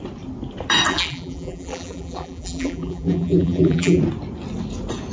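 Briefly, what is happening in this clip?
Cutlery and dishes clinking during a meal.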